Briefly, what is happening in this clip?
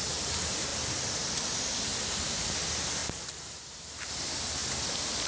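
River water rushing in turbulent rapids below an inflatable rubber weir, with water spilling over the weir.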